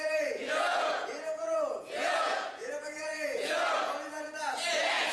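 A large group of people shouting a rhythmic chant in unison, a group yell with loud, steady shouted syllables about two a second.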